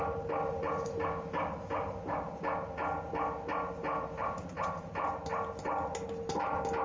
playing the light pole, Muggenhof
playing concrete pole with microphones inside.
Nuremberg, Germany, 13 April 2011